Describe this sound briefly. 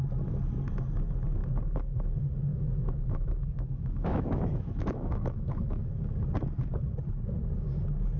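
Wind buffeting the microphone of a body-mounted action camera on a moving road bicycle: a steady low rumble with scattered clicks and knocks.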